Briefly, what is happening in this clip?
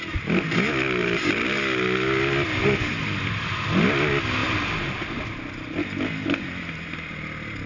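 Dirt bike engine heard from on board, revving up and dropping back again and again as the rider accelerates, shifts and backs off around a motocross track. Wind rushes across the microphone throughout, and there are a few sharp knocks from bumps.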